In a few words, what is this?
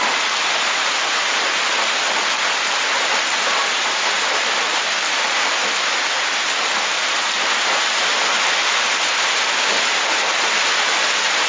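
rain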